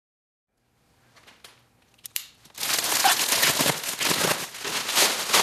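Plastic stretch wrap around a pallet of wood blocks being slit with a knife and pulled off: a few small clicks, then loud crinkling and tearing plastic from about two and a half seconds in.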